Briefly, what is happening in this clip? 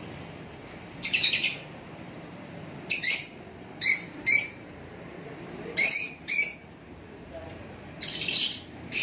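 Caged lutino peach-faced lovebirds calling.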